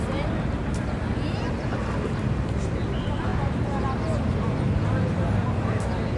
Ανθυπασπιστού Μιλτιάδη Γεωργίου, Ξάνθη, Ελλάδα - Central Square/ Κεντρική Πλατεία- 10:15
People talking, people passing by, woman laughing, distant traffic.